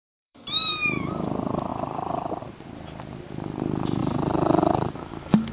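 A domestic cat gives one short meow, then purrs, the purr swelling and easing twice. A short tap near the end.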